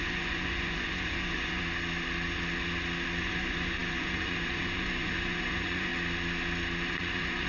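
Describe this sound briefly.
The twin Pratt & Whitney PT6A turboprops and propellers of a DHC-6 Twin Otter drone steadily, heard from inside the cockpit, with several steady tones over a low throb.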